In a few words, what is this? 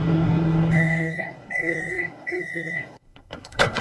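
microwave oven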